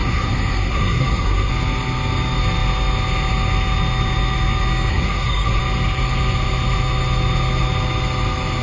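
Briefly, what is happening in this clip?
Haas Super Mini Mill 2 CNC vertical mill cutting aluminium, running a chamfer contour pass with the spindle at 8000 rpm.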